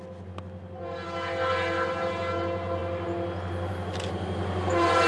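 Air horn of an approaching lead EMD diesel locomotive sounding a steady multi-note chord. It starts about half a second in and swells louder near the end as the train nears, over a steady low rumble.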